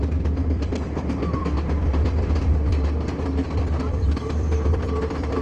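Passenger train running through a brick-lined rail tunnel, heard from the carriage: a loud, steady low rumble with rapid clicking of the wheels over the rails.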